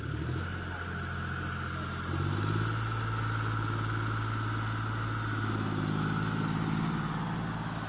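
John Deere 5050D tractor's three-cylinder diesel engine running under load as it drives through deep paddy-field mud, revving up about two seconds in, holding the higher revs, then easing off near the end.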